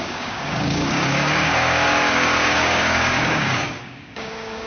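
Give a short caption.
QGM ZN1500C concrete block making machine running a moulding cycle.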